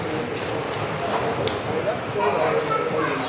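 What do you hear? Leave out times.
Several electric RC cars racing in a reverberant sports hall, their motors whining up and down in pitch as they accelerate and brake, with a few sharp knocks from cars hitting each other or the track markers.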